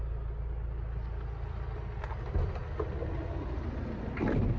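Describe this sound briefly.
A vehicle engine idling: a steady low rumble.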